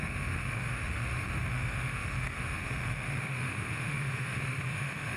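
A vehicle driving at road speed: steady road and wind noise over a low engine drone, picked up by a camera mounted outside on the hood.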